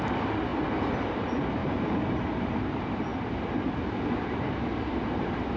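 Steady running rumble of a KRL Commuter Line electric train rolling along the track, heard from inside the passenger car.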